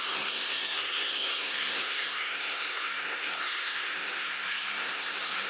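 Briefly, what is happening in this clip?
Electric rotary car polisher with a foam pad running steadily against car paint: an even motor whine over a hiss.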